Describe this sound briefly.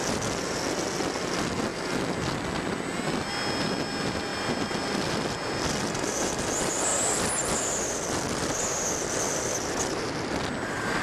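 Onboard sound of a TechOne Mercury RC plane in flight: a loud, steady rush of air over the plane-mounted camera's microphone, with the electric motor and propeller whining underneath.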